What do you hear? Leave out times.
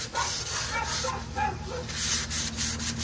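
Gloved hand rubbing over the freshly sanded inside of a red oak crotch hollow form, a dry scratchy rubbing in quick irregular strokes, over a steady low hum.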